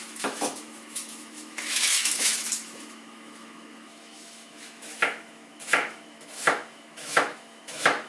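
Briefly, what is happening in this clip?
Dry, papery onion skin rustling and crackling as an onion is handled and peeled with a knife.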